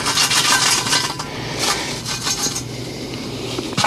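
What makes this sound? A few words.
charcoal briquettes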